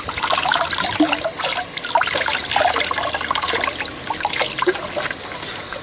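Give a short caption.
Water running from a hose into a full metal pot, splashing and trickling as hands rinse pieces of skinned rabbit meat under the stream.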